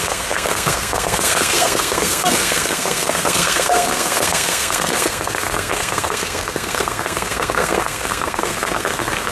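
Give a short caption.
Plastic-gloved hands squelching and crinkling as they handle a wet, marinated raw whole chicken and pack chopped vegetables into it: a dense, steady crackle of small wet clicks.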